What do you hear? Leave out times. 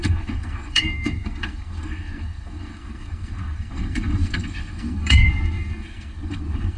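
Halibut thrashing on a boat deck.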